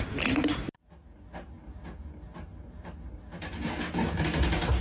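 A second of clicking and clatter cuts off abruptly. Then an inkjet printer runs, first with faint regular ticks about twice a second, then with a louder whirring from about three and a half seconds in.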